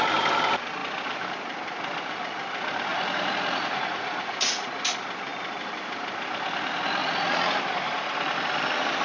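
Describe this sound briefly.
Off-road 4x4's engine working hard up a steep muddy climb, its pitch rising and falling with the throttle.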